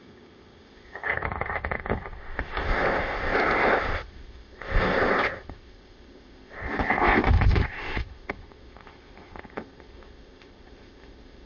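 A room fire burning inside a burn cell: three bursts of rumbling, crackling noise, the loudest about six and a half to seven and a half seconds in, followed by a few sharp crackles.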